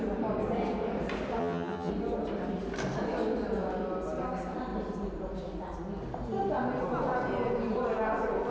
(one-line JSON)
{"title": "Rijeka, Dolac 1, MMSU, Pierre Schaefer", "description": "- Interlude - Presentation of Conference Pierre Schaeffer: mediArt", "latitude": "45.33", "longitude": "14.44", "altitude": "15", "timezone": "Europe/Berlin"}